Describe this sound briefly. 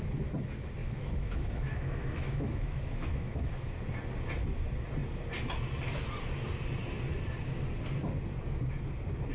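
Meitetsu 1200 series electric train running, heard from inside the car: a steady low rumble of wheels on rail with repeated clicks as the wheels pass rail joints.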